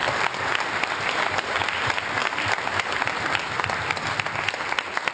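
A crowd applauding: steady, dense clapping from many hands.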